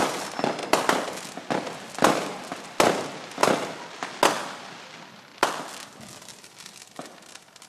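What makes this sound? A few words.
fireworks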